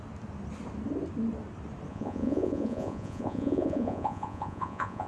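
African grey parrot making low, soft cooing mutters, then breaking into a run of short, quick chirps, about four a second, near the end.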